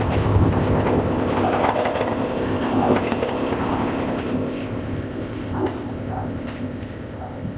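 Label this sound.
train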